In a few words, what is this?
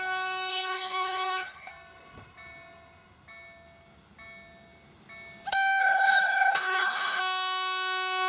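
electric train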